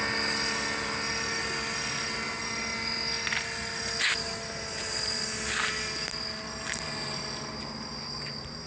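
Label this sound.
model aircraft motor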